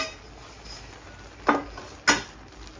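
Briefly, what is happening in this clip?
Metal spoon clinking and scraping against a steel serving bowl while cooked keema is scooped out.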